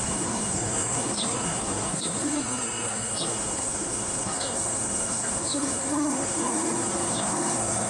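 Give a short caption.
Insects buzzing steadily in a high-pitched drone, with short high chirps scattered through and a faint low steady hum underneath.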